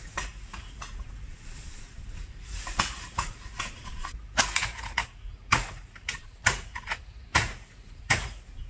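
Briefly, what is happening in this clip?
Bamboo being cut with chopping blows.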